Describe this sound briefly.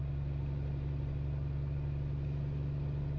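Mack truck's diesel engine running at a steady speed.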